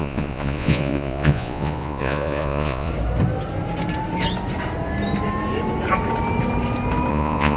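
Olectra K9 electric bus heard from inside the cabin: the electric drive's whine climbs steadily in pitch from about a second in as the bus gathers speed. Under it is a road rumble, with a few knocks and rattles from the body early on.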